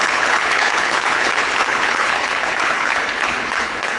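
Crowd applauding, with many sharp individual hand claps standing out; the applause eases off slightly near the end.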